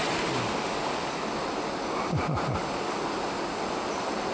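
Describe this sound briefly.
Steady rushing noise of the rainforest outdoors.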